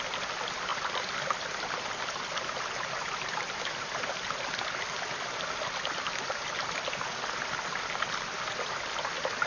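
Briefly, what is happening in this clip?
A small stream babbling over rocks: a steady rush of water with many small splashes and gurgles.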